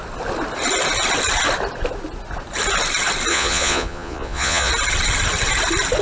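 Spinning reel being cranked in three bursts of a second or so with short pauses between, a fine whirring as a lure is retrieved.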